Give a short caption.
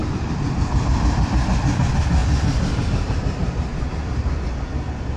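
Freight train of autorack cars rolling past: a continuous rumble and rattle of wheels on rails.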